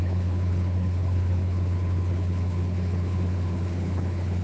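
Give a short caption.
A motorboat's engine running steadily at cruising speed, a loud, unchanging low drone, with water rushing past the hull.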